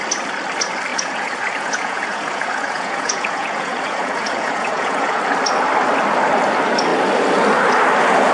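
Steady rushing outdoor background noise that slowly grows and swells about seven and a half seconds in, with faint short high ticks scattered through it.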